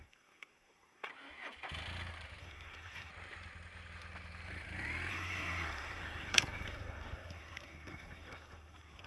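Motorcycle engine starting about two seconds in and then idling steadily, revved up and back down once around the middle, with a single sharp click shortly after the rev.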